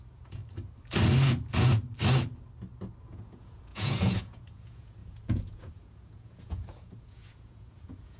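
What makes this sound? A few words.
cordless drill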